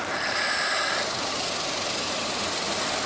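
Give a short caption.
A person blowing one long breath into a dry-grass tinder bundle that holds a smouldering ember, coaxing it toward flame.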